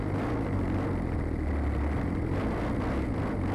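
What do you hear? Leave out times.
Engine and propeller of a small aerobatic plane running at power in flight, heard as a steady, loud, low-heavy rush mixed with wind noise on the wing-mounted camera.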